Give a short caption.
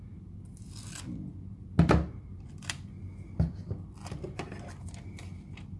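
Kapton heat-resistant tape being peeled off its roll, torn and pressed onto a circuit board.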